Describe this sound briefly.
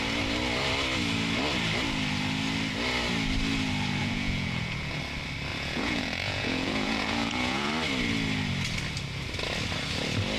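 Dirt bike engine heard from on board, revving up and down constantly with the throttle on a tight, bumpy enduro trail.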